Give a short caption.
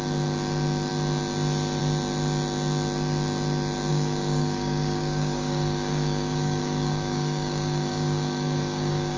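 Steady electrical mains hum with a stack of even overtones, unchanging throughout.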